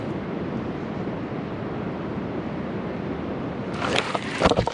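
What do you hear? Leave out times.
Steady rushing of creek water.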